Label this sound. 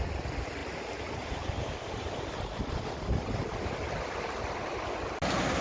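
stream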